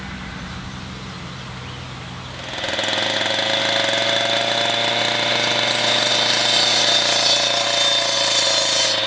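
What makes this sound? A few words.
cut-off saw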